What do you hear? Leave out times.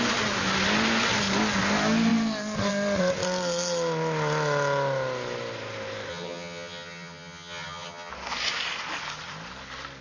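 Suzuki Swift GTi rally car's small four-cylinder engine revved hard and repeatedly, its pitch climbing and dropping with gear changes and lifts off the throttle.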